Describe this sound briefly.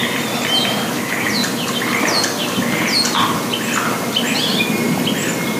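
A number of small birds chirping and twittering: many short, quick calls, several of them dropping in pitch, overlapping one another.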